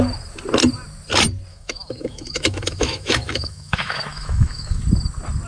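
Handling noise of a camera held in the hand: a string of clicks, knocks and rubbing, the sharpest knock about one and a half seconds in, over a low uneven rumble.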